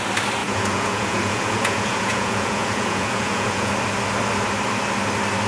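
Steady mechanical hum and hiss of kitchen equipment, with a few light clicks of a metal skimmer against a large aluminium cooking pot in the first couple of seconds.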